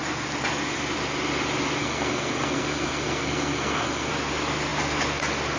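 Steady low mechanical hum with a faint hiss, broken by a couple of faint clicks about half a second in and near the end.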